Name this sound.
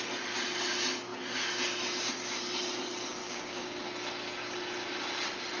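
drill press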